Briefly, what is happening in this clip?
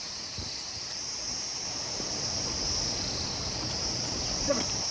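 A steady high-pitched chorus of insects.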